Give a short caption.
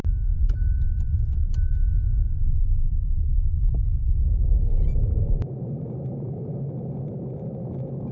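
Hyundai hatchback driving along a rough dirt track, heard from inside the cabin: a heavy, steady low rumble of tyres and engine.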